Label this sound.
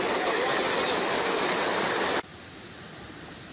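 waterfall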